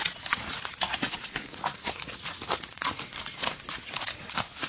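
Hooves of several walking horses clip-clopping on a gravel track, an uneven run of sharp clops.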